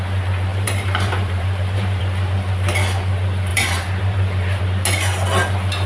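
A spatula stirs and scrapes spinach and potatoes around a metal kadhai in several strokes, with a couple of sharp clinks against the pan, over a steady low hum.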